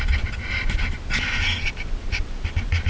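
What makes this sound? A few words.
breathing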